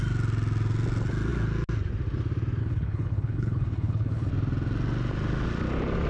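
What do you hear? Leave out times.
Bajaj Dominar 400 single-cylinder motorcycle engine running steadily on the move under a steady rushing noise. The sound cuts out for an instant a few times.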